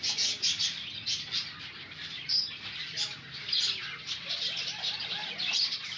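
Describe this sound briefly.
Many caged small birds, budgerigars among them, chirping and chattering continuously.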